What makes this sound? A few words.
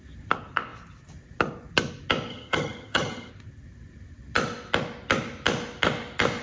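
hammer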